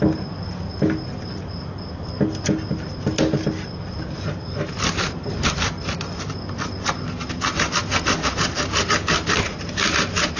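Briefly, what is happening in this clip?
Screwdriver turning out the screws that hold a small hand saw's plastic handle to its rusty blade: scattered metal clicks and scrapes.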